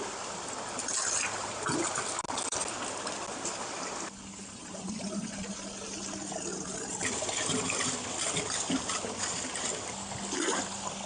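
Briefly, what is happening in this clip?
Scattered knocks and clatter over a faint steady hum.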